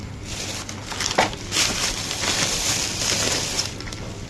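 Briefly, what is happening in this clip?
Thin plastic carrier bag crinkling and rustling as items are pulled out of it, with two sharp clicks.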